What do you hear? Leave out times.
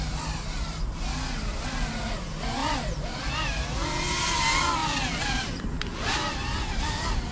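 Three-inch FPV racing quadcopters (one a BetaFPV Twig on 4S) flying, their motors whining.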